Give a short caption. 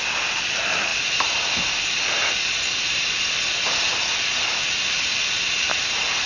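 Steady hiss of nitrogen gas blowing from a nitrogen plastic welder's heated tip, with the flow set low at about 10 litres per minute.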